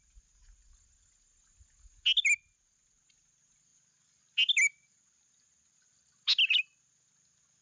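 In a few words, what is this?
bulbul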